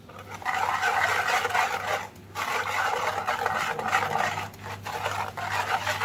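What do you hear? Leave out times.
A wire balloon whisk clinks a few times against the bowl.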